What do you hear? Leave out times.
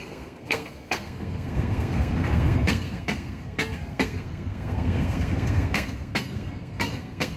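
Loaded container wagons of a freight train rolling past close by: the steel wheels click over the rail joints again and again over a steady rumble.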